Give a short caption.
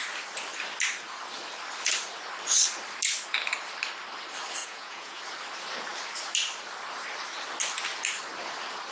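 Close-miked eating of mutton curry and rice by hand.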